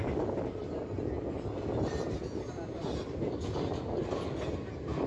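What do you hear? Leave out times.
Passenger train coach running along the track, heard from its open doorway: a steady rumble of wheels on rail with irregular clicks and knocks as the wheels cross rail joints.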